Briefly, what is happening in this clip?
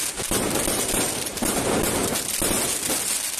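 Aerial fireworks bursting overhead in quick succession.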